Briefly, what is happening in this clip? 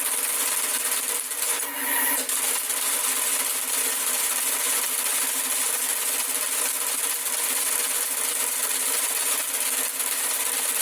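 1959 Friden Flexowriter SFD typing out a pre-punched tape as its reader runs it: a fast, continuous mechanical clatter over the hum of its motor.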